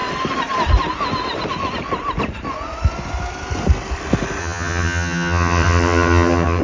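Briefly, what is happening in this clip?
RC truck's motor and drivetrain whining as its wheels churn through snow, the pitch wavering up and down with the throttle.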